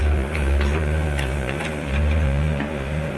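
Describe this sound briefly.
Mini excavator's diesel engine running, its level rising and falling with hydraulic work.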